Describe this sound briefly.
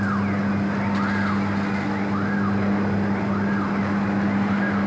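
Overhead crane's warning siren sounding over a steady low hum of plant machinery.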